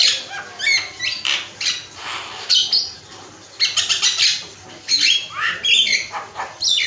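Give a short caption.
Javan myna (jalak kebo) singing vigorously: a long, varied run of squawks, chirps and whistles in quick bursts, broken by short pauses between phrases.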